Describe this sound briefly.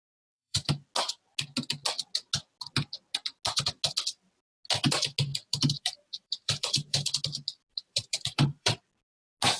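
Typing on a computer keyboard in quick runs of key clicks.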